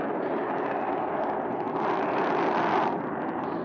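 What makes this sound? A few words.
jet aircraft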